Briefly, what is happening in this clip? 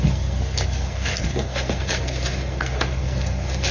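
Labrador puppy panting.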